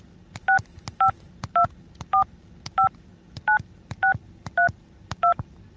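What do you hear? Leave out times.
Touch-tone phone keypad dialing a number.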